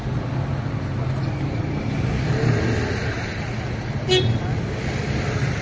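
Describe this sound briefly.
Street traffic.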